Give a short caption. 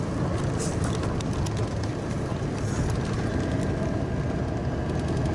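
Steady low rumble of a tour bus's engine and tyres, heard from inside the moving bus, with a few light clicks and rattles.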